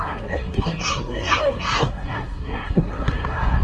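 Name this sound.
voices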